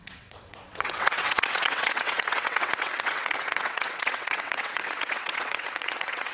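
Audience applauding: a few scattered claps, then full, dense applause swelling in about a second in and carrying on steadily.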